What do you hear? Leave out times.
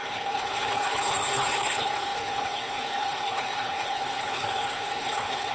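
CNC lathe live milling tool cutting a square on a small steel spacer under a heavy coolant flood.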